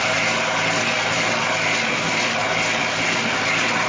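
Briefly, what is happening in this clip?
Fishing boat's Komatsu marine diesel engine running steadily, an even unchanging drone with the cooling water pouring from the hull outlet.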